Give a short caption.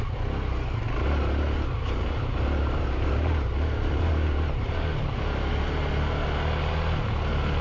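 Motorcycle engine running under way.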